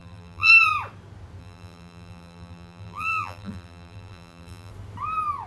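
A cat meowing three times, each meow short and rising then falling in pitch. The first, about half a second in, is the loudest.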